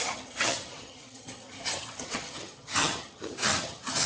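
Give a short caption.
Cardboard shipping box being torn open by hand: a series of short ripping and rustling rasps.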